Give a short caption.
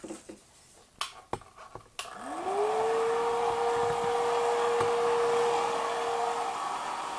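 Light clicks and knocks of handling.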